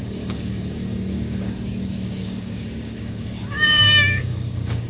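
Domestic cat giving one short meow about four seconds in, over a faint steady low hum.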